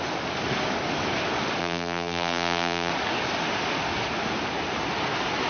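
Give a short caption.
Ocean surf breaking over a rocky shore and washing through the shallows.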